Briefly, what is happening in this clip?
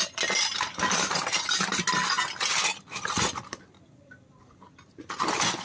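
Miniature stainless-steel toy kitchen utensils clinking and rattling against each other, with rustling of the clear plastic zip pouch they are packed in as it is handled. The clinks come in rapid, irregular clusters, broken by a couple of short pauses.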